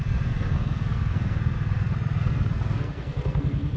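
Small motorcycle engine running while riding, a steady low chugging that drops a little in level about two and a half seconds in, its pulses then more distinct.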